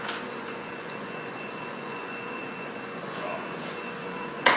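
Steady machine hum of a workshop, with a few faint clicks early on and one sharp knock near the end.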